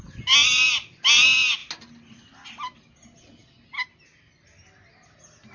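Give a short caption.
Rose-ringed parakeets calling.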